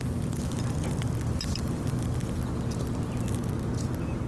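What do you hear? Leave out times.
Metal tongs working grilled asparagus off the wire mesh of a tabletop charcoal grill.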